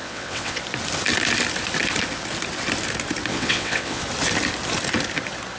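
Crinkle-cut fries being tipped onto a plate: a run of light clicks and rustles as they land and pile up, busiest about a second in and thinning out toward the end.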